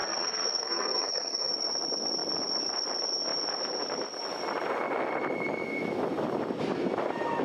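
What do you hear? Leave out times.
Passenger train coaches running on the rails with a steady rush of wheel and wind noise.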